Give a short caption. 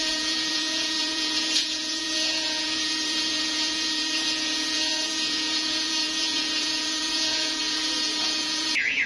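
A steady machine drone at a constant pitch, like a motor running.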